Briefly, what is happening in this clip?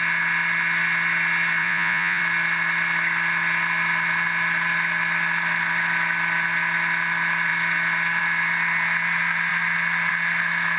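Electric motor and pusher propeller of a Skywalker 1680 FPV plane running at a steady cruise throttle, a constant droning whine with wind rush, heard from a camera mounted on the airframe.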